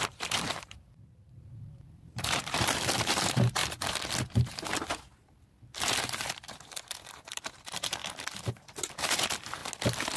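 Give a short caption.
Plastic courier packaging crinkling and tearing as it is handled and pulled open by hand, in irregular bursts broken by short silent gaps.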